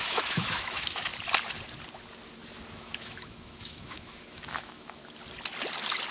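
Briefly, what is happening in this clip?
Water sloshing and splashing around gulls feeding at the surface, in short sharp bursts, with wind buffeting the microphone and a faint steady low hum underneath.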